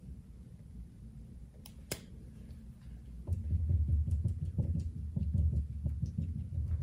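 A lipstick tip dabbed over and over onto clear slime, giving a quick run of soft, dull taps and small sticky clicks that starts about three and a half seconds in. Two sharp clicks come a little earlier, around one and a half seconds in.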